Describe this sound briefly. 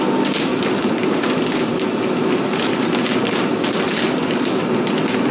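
Plastic zip-top bag crinkling faintly in irregular bursts as it is handled and rubbed from the outside to knead a cornstarch, water and oil mixture inside.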